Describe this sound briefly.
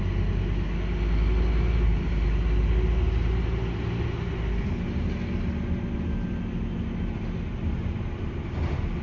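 Scania N230UD bus's diesel engine running as the bus drives along, heard from inside the passenger saloon with road noise.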